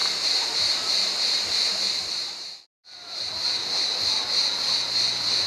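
Cicadas buzzing in a high, evenly pulsing chorus over sea waves washing on a rocky shore. The sound fades out to silence for a moment about halfway through and then fades back in.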